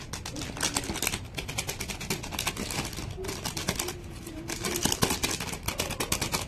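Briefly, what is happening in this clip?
Foil-lined plastic sauce sachet crinkling and crackling as it is cut open and squeezed out by hand.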